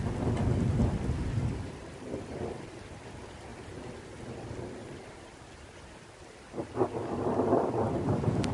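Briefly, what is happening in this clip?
Thunder rumbling over steady rain.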